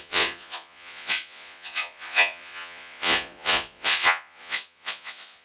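Hammer striking a cold chisel used as a drift, driving the rest of a steel pin out of a cast steel 1967 Mustang lower door hinge held in a vise. About a dozen sharp metal strikes at an uneven pace. The later strikes leave a high ring.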